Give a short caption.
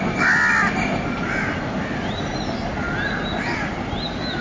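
Crows cawing.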